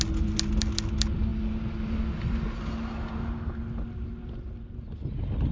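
Riding noise from a Swytch-converted e-bike with wind rumbling on the GoPro's microphone. Rapid even ticking, about five a second, stops a little over a second in, and a steady low hum fades out about five seconds in.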